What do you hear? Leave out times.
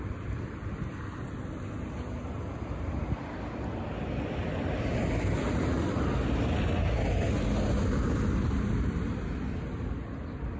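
Road traffic.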